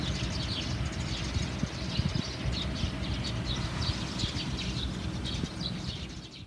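Small birds chirping, many short high chirps, over a faint low rumble of outdoor background noise.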